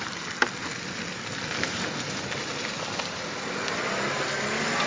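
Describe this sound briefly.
Land Rover Defender 90 driving slowly past on a muddy woodland track, its engine and tyres getting louder as it comes close.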